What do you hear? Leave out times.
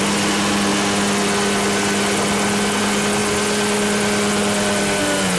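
Mosquito XE microlight helicopter hovering close by, its engine and rotor running at a steady pitch.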